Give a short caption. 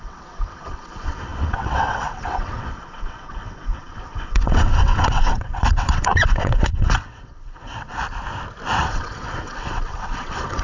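Water gurgling and splashing around a kayak drifting down a river.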